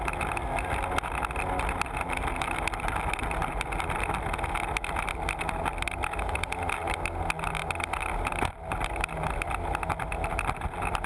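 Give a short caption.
Sea-Doo personal watercraft running at speed, its engine mixed with the rush of spray off the hull.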